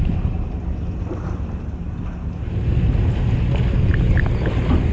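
Wind buffeting the microphone over the steady low rumble of a small fishing boat at sea, with choppy water washing against the hull. A single sharp click comes just after the start.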